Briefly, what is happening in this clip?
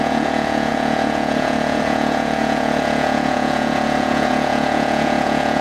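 New HDX F 2.6 single-cylinder four-stroke outboard motor running steadily in a water test barrel on one of its first runs, its propeller churning the water.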